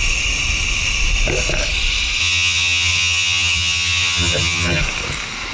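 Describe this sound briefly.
Hammock zip-line trolley running along its overhead cable with a steady high whir, over a low rumble of wind on the microphone.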